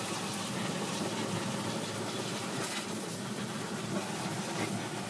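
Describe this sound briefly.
High-pressure washer jet spraying water against a car's underbody, a steady hiss and splatter of water.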